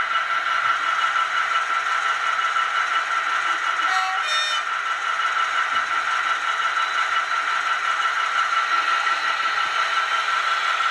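Steady whirring and rattling from an HO model railway, with a constant high whine throughout and a short beep-like tone about four seconds in.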